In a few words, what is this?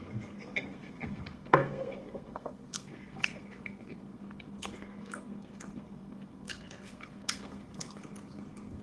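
eating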